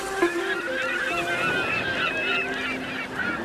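A flock of birds calling in many short overlapping honks and chirps, an ambient sample in a lofi hip hop track, over a few soft held keyboard notes.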